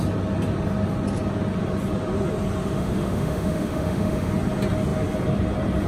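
Cabin running noise of a rubber-tyred automated guideway train (Yurikamome) in motion: a steady rumble with a thin steady whine that rises slightly near the end.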